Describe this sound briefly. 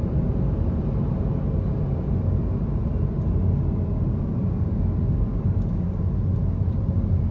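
Car driving on city streets, heard from inside.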